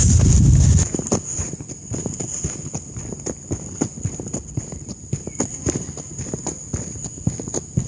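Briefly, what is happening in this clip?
Footsteps on a dirt woodland path: a quick, uneven run of light steps.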